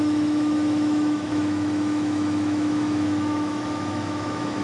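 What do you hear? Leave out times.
Doosan VCF 850LSR vertical machining centre running.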